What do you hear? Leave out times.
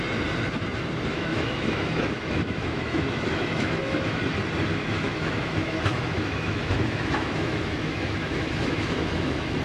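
Container wagons of an intermodal freight train rolling past: a steady, continuous noise of wagon wheels running on the rails.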